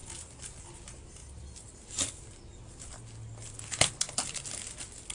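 Box cutter slicing along a cardboard parcel box, with small scrapes and crackles of the cardboard and tape, and two louder sharp cuts about two and three and a half seconds in.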